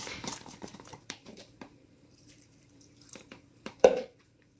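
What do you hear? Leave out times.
Fork stirring a wet flour-and-water poolish in a plastic jug: quick, irregular clicks and scrapes of the fork against the plastic.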